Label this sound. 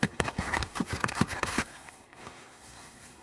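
rustling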